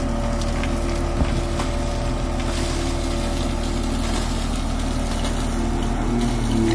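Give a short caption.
JCB long-reach excavator's diesel engine running steadily under load, with whining tones from the machine that step up and down in pitch several times as the boom and bucket work.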